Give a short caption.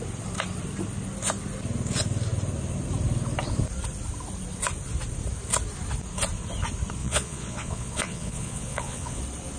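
Kitchen knife slicing lemongrass stalks on a wooden chopping board.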